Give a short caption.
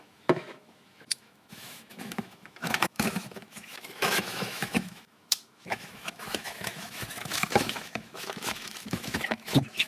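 Product packaging being opened and handled by hand: wrapping crinkling and tearing, with irregular clicks and knocks as box parts are opened and set down.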